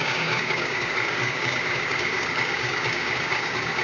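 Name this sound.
sewing machine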